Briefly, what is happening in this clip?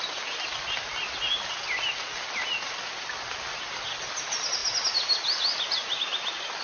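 Steady soft rain falling.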